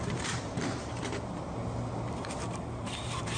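Handling noise: scattered clicks, knocks and scrapes of a plastic drive housing and the handheld camera being moved about on a counter, the sharpest knock about half a second in, over a steady low hum.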